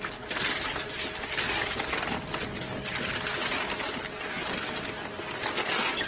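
Twin-shaft shredder's cutter discs crunching and tearing through a block of layered material: a dense, continuous run of cracks and crackles over a steady machine hum.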